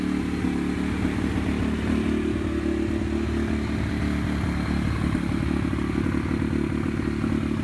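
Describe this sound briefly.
Honda Dax custom's 140 cc YX single-cylinder four-stroke engine running at a steady idle through an aftermarket Stage Japan exhaust.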